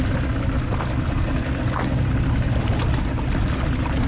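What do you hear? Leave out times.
Steady low rumble aboard a small open fishing boat at sea, with a few faint light taps.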